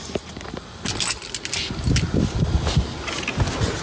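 A bunch of car keys jangling and clicking as they are handled, starting about a second in.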